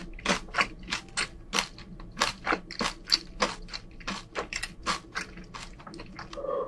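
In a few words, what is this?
chewing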